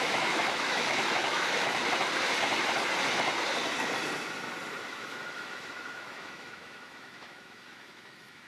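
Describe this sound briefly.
A CC 206 diesel-electric locomotive hauling a passenger train.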